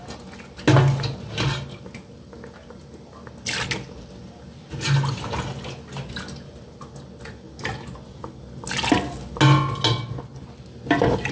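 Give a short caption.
Boiled goat meat being tipped into thick curry paste in a pot and stirred: irregular wet knocks and scrapes of a spatula against the pot.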